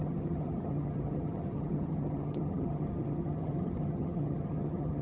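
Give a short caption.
Steady cabin noise of an airplane in flight, heard from inside the cabin: engine and airflow drone with a constant low hum and fainter higher tones over a rushing noise.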